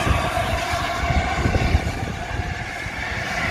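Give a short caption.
Steam-hauled passenger train rolling slowly away behind LNER A4 locomotive 4498: a steady low rumble of the coaches' wheels on the rails.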